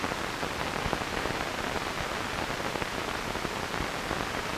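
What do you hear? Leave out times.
Steady low hiss with scattered faint clicks and crackle, the noise floor of an old home-movie transfer; no sound of the trains is heard.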